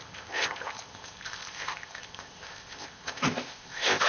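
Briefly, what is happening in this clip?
A hooked toman (giant snakehead) thrashing at the water's surface.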